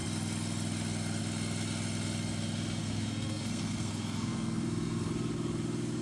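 Engine of the machine moving the wheeled coop carrier, running steadily at a low, even pitch; its tone shifts a little about halfway through.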